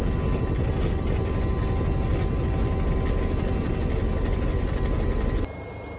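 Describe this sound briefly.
Helicopter rotor and turbine engine running, heard from inside the cabin: a loud, steady, low rumble with the fast pulsing of the rotor blades.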